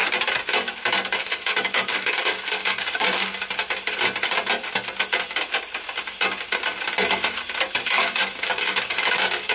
Siaudiniai, Lithuania, raining on mound sign
contact microphone on a mound-sign
5 May 2012